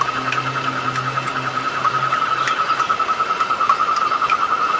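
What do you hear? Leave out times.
Chorus of frogs and insects: one steady, fast-pulsing trill runs throughout.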